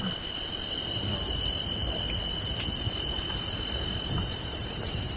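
Crickets chirping faintly in a fast, even rhythm, with a steady high insect whine beneath.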